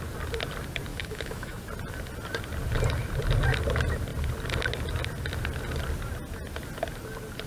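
Light rain pattering: scattered, irregular raindrop ticks close by, with a faint low rumble that swells briefly about two and a half to four seconds in.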